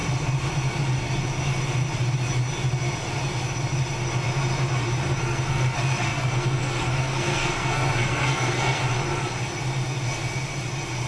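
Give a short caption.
Aircraft engines running at high power on a carrier flight deck, a loud, steady din of jet and turboprop noise from aircraft at the catapults.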